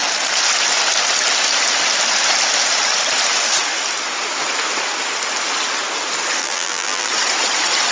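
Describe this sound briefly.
River water rushing over and around rocks in a shallow rapid.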